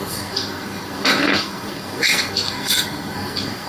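Light metal clinks and taps against a stainless-steel mixer-grinder jar holding flour: about four short knocks between one and three seconds in.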